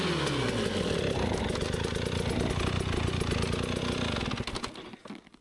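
Two-stroke GasGas enduro motorcycle engine on a slick climb. The revs fall away at the start, then hold steady and high while the rear tire finds little grip. The engine sound drops off sharply near the end.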